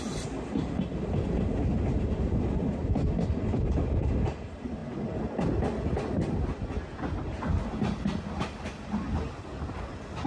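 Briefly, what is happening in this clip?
Passenger coach of a steam-hauled train running, with a steady rumble and the wheels clicking over rail joints.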